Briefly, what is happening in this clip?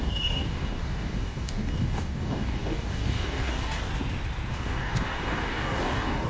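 City road traffic, cars and trucks passing, under a constant low rumble of wind and road noise on a bicycle-mounted action camera's microphone.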